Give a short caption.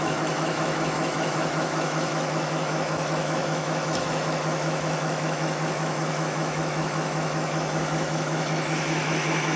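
Napkin paper folding machine running steadily: a constant mechanical hum with a fast, even clatter from its folding and stacking mechanism.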